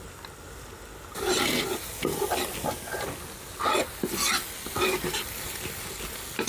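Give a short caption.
Masala sizzling in a metal wok.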